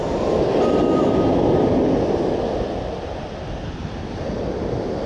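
Ocean surf breaking and washing up the beach, swelling about half a second in and easing off past the middle before building again.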